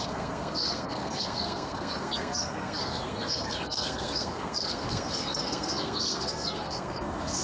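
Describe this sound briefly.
Many small birds chirping in quick, overlapping calls over a steady outdoor background hiss.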